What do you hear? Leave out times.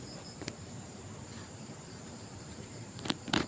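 Insects trilling steadily in a high, rapidly pulsing chorus.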